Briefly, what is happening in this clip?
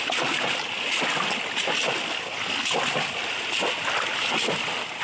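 Two conical bamboo polo fish traps being plunged again and again into shallow paddy-field water.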